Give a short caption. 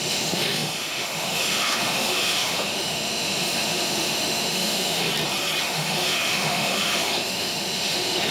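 Restaurant gas wok burner running on a high flame, with food sizzling in the wok and a metal ladle scraping and stirring it.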